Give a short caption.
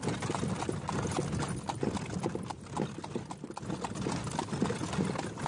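A horse's hooves clip-clopping steadily on an asphalt road as it pulls a two-wheeled cart.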